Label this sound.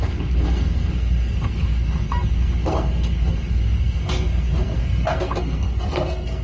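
drill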